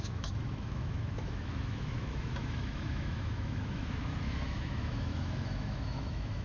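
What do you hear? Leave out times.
Steady low rumble of street traffic.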